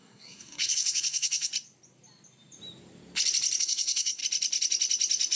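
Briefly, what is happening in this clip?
Cucak cungkok leafbird singing vigorously in harsh, rough phrases.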